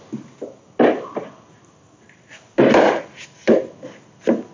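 Hands working butter and flour in a mixing bowl: a series of irregular short knocks and scrapes as fingers and the bowl's side are worked, the loudest about two and a half seconds in.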